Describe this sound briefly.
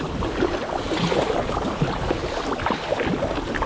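Double-bladed kayak paddle strokes on alternate sides: the blades dip into the water, with irregular splashing and dripping off the blades and against the hull. A low rumble of wind on the microphone runs beneath.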